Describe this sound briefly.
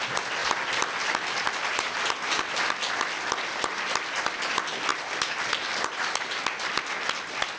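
Large audience applauding loudly.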